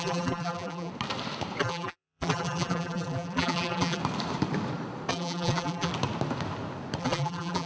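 Volleyballs being hit and bouncing on an indoor court during practice: irregular sharp smacks over a steady hum of background voices, with a brief gap of silence about two seconds in.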